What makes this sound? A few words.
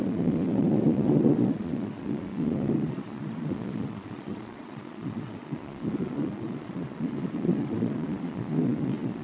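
wind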